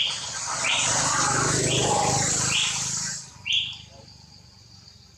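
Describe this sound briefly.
Outdoor ambience.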